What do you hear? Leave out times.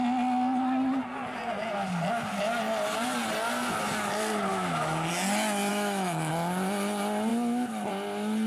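Rally car engines revving hard through bends and gear changes, several cars one after another. The pitch climbs and drops again and again.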